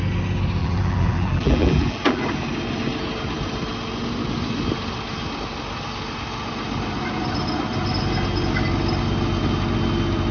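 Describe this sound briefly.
Rollback tow truck's engine running steadily, with a few sharp metallic clanks while the car is tied down and the bed is tilted back level.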